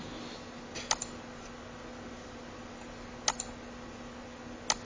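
Computer mouse button clicked about four times, a second or more apart, each click a quick double snap of press and release.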